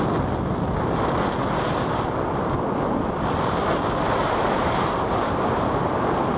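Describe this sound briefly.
Wind from a paraglider's flying speed rushing over a pole-mounted action camera's microphone.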